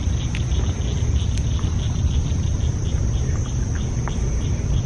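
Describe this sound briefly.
Steady insect chorus.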